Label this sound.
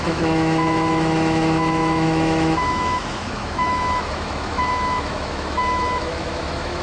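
reversing alarm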